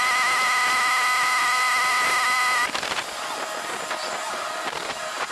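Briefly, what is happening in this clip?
Motorcycle engine running at steady revs under way.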